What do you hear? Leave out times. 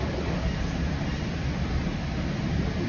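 Steady low rumble of a GO Transit commuter train running along the line, heard from inside a passenger coach.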